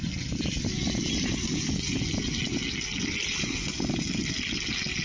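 Fried pointed gourds (potol) sizzling in spiced masala in a kadai as they are stirred, with short clicks and scrapes, over a steady low rumble.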